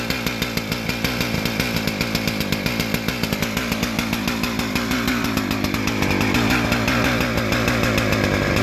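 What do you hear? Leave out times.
Husqvarna 359 two-stroke chainsaw engine idling steadily just after a cold start, still cold and warming up.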